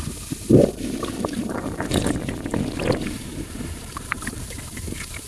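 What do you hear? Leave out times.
Sea water sloshing and lapping close by, with wind on the microphone and several sharp thumps.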